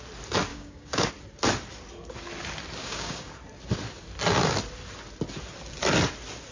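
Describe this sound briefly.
Bubble wrap and plastic wrapping crinkling and rustling as they are pulled off a cardboard box by hand, with scattered knocks and thunks as the box and its cardboard flaps are handled.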